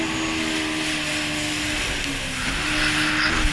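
Yamaha jet ski engine running under throttle over rushing water and wind; its pitch holds steady, drops off and comes back up about two-thirds through, and dips again near the end. A single thump comes about three and a half seconds in.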